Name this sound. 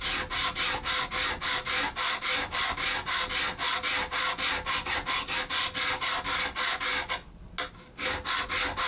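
file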